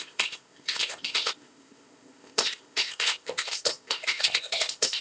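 Typing on a computer keyboard: a short run of keystrokes, a pause of about a second, then a faster, denser run of keys.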